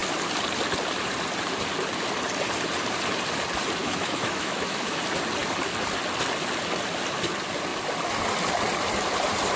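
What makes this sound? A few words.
flowing water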